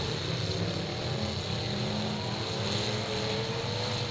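Several demolition derby cars' engines revving hard together, one engine's pitch climbing over the last couple of seconds as it pulls.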